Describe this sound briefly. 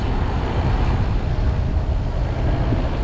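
Wind rushing over the microphone while riding a bicycle, over a steady background of city traffic with passing motor vehicles.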